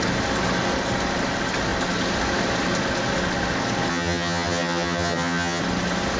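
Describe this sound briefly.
Toshiba BTD13 CNC horizontal boring mill running.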